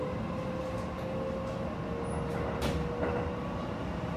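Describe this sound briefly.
Hokuso 7500 series train's Toyo IGBT-VVVF inverter and traction motors whining as the train accelerates, the tones rising slowly in pitch over the steady rumble of the running car, heard from inside the car.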